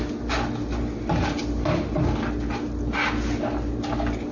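Silicone spatula stirring whole spices frying in melted butter in a nonstick pan over low heat: a handful of short, soft scrapes over a light sizzle. A steady low hum runs underneath.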